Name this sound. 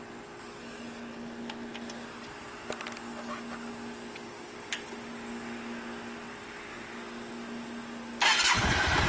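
motorcycle engine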